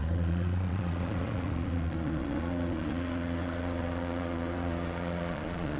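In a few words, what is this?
truck engine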